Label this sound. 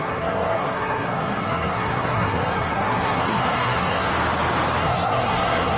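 jet engine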